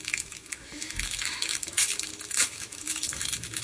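2013 Topps football trading-card pack wrapper crinkling as it is torn open, with scattered sharp crackles, the loudest about two seconds in.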